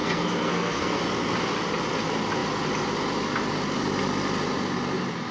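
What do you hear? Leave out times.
JCB 3DX backhoe loader's diesel engine working under load, its revs dipping and climbing back several times.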